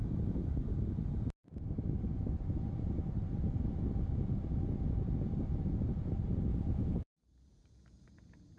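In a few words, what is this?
van engine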